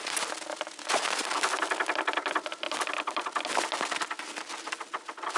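Marker pen writing on a whiteboard: faint, irregular taps and short scratches of the pen strokes.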